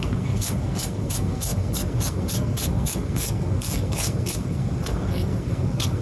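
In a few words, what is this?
paintbrush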